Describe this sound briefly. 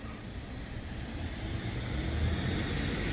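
City street traffic.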